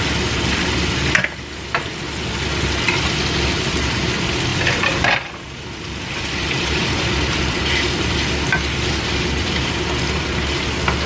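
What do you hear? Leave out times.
Food sizzling in a hot frying pan on a stovetop and being stirred with a wooden spatula.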